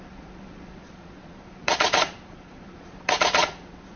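Sony A77 II's shutter firing two short, rapid continuous-high bursts, each about half a second of quick clicks, about a second and a half apart.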